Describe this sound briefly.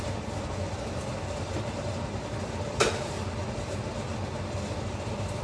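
Kitchen range hood fan running with a steady hum.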